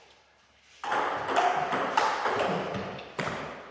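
Table tennis rally: a plastic ball clicking off paddles and the table several times, starting about a second in, with a hall echo behind each hit.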